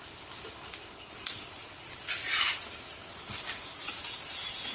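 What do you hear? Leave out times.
Steady chorus of crickets and other insects, with pulsing trills coming and going.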